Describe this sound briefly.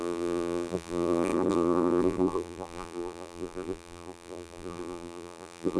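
Muffled underwater noise heard through a camera's waterproof housing.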